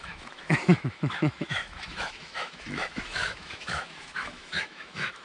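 A dog, just out of the cold river, gives a quick run of short falling whines about half a second in, then pants steadily, about two or three breaths a second.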